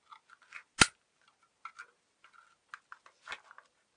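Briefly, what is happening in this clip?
A thin metal pick scraping and picking at the inside of an old gate lock's case, working caked dirt loose: short, irregular scratches and ticks.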